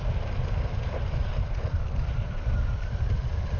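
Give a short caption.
Electric scooter ridden at speed: heavy wind buffeting on the microphone and tyre rumble over asphalt, with a faint, wavering high whine from its single 500 W hub motor.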